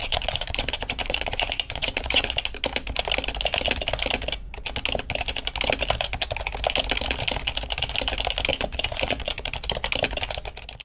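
Rapid clicking of computer keyboard keys being typed, with a brief pause about four and a half seconds in, stopping abruptly near the end.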